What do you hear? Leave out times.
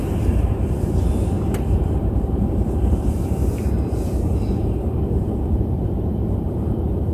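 Steady low road and engine rumble of a moving car picked up by a dashcam.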